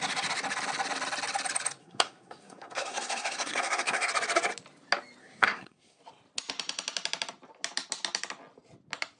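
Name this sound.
angle grinder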